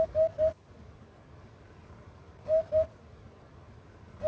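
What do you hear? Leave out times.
Eurasian hoopoe calling.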